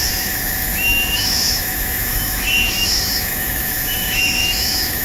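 A bird calling in the background: a short high call repeating about every second and a half, over a steady hum and hiss.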